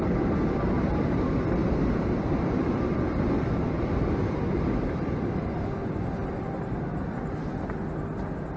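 Steady low rumble of a stationary diesel passenger train idling at the platform, fading slowly. A short hiss comes near the end.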